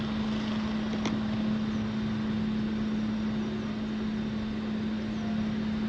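Steady background hiss with a constant low hum, two faint clicks and a few faint, high, short chirps.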